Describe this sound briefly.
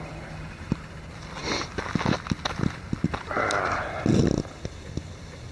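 Handling of a fleece and backpack: rustling and small knocks.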